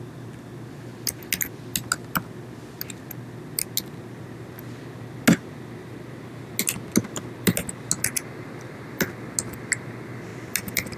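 Computer keyboard being typed on: short, irregular key clicks in quick runs, with one louder keystroke about halfway through.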